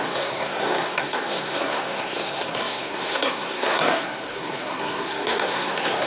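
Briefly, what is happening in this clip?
Sugar syrup bubbling at a boil in a stainless steel pan while a steel spoon stirs it, scraping and clinking against the pan many times over a steady bubbling hiss. The syrup is nearly ready, stirred so it does not settle at the edges and burn.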